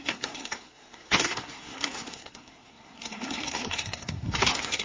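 Bicycle on a dirt jump: tyres rolling and crunching over dry dirt, building toward a sharp clatter as the bike lands about four and a half seconds in. There is another sharp knock just over a second in.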